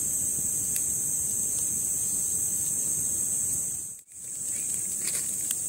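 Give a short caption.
Steady high-pitched drone of an insect chorus.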